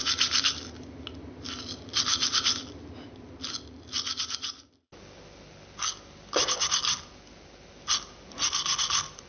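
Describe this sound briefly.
Toothbrush bristles scrubbing teeth close up on a microphone, in short rhythmic strokes that settle into an even, repeating beat.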